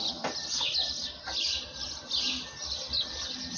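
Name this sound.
bird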